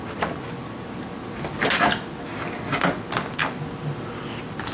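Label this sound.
crab shell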